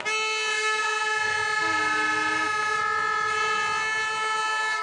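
Air horn blown in one long, steady note for about five seconds, with a second, lower horn sounding briefly about two seconds in.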